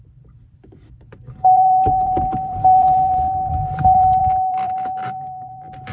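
Chevrolet Camaro ZL1 dashboard chime sounding three times, about a second apart, each single ping dying away slowly, as the push-button start switches the ignition on without starting the engine. Light clicks of the start/stop button being pressed.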